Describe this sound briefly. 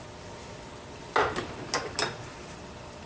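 Metal-on-metal clinks of a spanner wrench on the carrier bearing adjusters of a Ford 9-inch differential as the adjusters are turned. A few light clicks come first.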